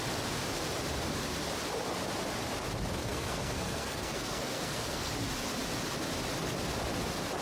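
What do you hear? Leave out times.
Steady rushing noise of storm wind and ocean surf on a tropical beach, with a few brief low gusts.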